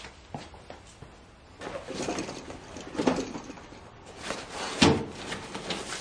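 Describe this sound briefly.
Motorcycle luggage being packed and strapped down by hand: rustling of fabric dry bags, soft thuds as bags are set on the seat, and a few sharp clicks.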